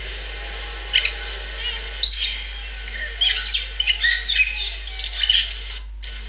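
Birds chirping: a run of short, quick calls, some sweeping upward, over a steady high background of distant birdsong.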